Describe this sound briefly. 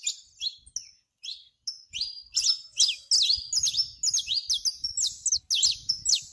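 Flock of saffron finches chirping and singing: rapid, sharp high-pitched chirps in dense runs, broken by a few short pauses.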